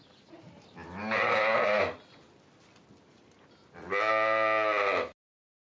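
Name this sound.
sheep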